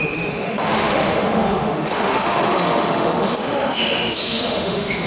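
Badminton rally: racket strings hitting the shuttlecock several times with sharp, echoing smacks, between them short high squeaks.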